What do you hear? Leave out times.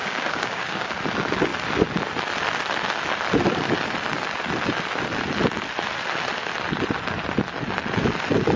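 Heavy rain falling.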